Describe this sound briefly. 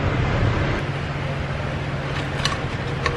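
Baguette slices toasting in a nonstick wok on the stove: a steady hiss and low hum.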